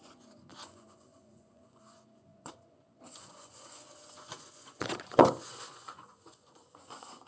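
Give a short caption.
A sheet of paper being handled and slid across a sand painting, rustling and crinkling with many sharp taps.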